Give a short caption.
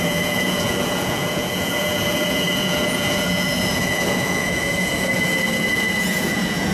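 A London Overground Class 378 electric multiple unit passing close by on curved track: wheels rumbling with a steady high-pitched wheel squeal.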